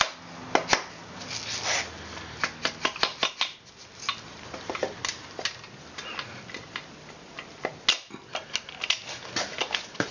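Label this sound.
engine bearing caps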